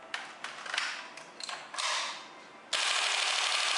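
Magazine change on a WE G39C gas blowback airsoft rifle, a run of clicks and clacks as the gun is handled and reloaded, then about three seconds in a sudden full-auto burst of rapid gas blowback shots that carries on past the end.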